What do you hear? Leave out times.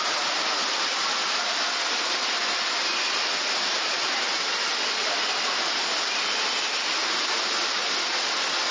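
Heavy rain on a building's roof, with water pouring through the leaking roof onto the floor: a loud, steady rushing hiss.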